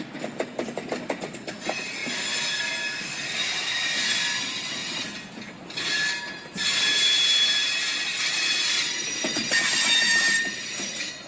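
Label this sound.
train wheels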